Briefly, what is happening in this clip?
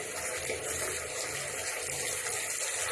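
Tap water running steadily into a bathtub.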